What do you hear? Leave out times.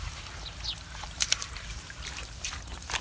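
Wet pine needles, sticks and debris rustling and crackling as they are pulled by hand out of a clogged culvert's muddy water, with small splashes. There are frequent short crackles and clicks over a low, steady rumble.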